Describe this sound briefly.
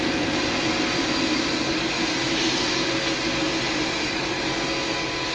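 CNC wood turning lathe running, a steady motor hum under the hiss of its two cutters turning the spinning wood.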